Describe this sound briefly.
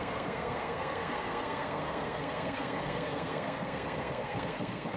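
Indian Railways passenger train passing close by.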